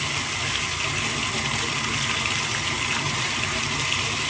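Water running steadily in a bathtub, a constant rush with a low hum underneath.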